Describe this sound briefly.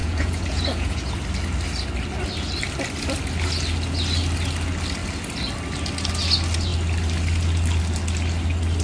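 Domestic ducks quacking now and then among short high chirps, over trickling water and a steady low hum.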